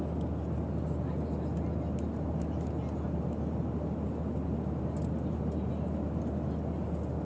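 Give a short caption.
Steady airliner cabin noise from the engines and the air rushing past: an even low rumble with a hum underneath that does not change. A few faint ticks and murmurs sit on top of it.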